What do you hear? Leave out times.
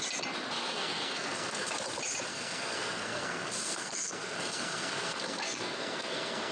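Automated oil filter production-line machinery running, a continuous clatter of many small clicks and knocks.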